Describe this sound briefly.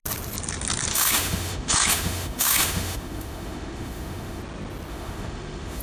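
Hands pressing and squeezing a large, thick slime, making many short sticky crackles and pops.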